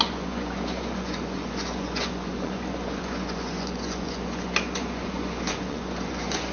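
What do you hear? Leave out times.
Whittling knife paring chips off a wooden carving.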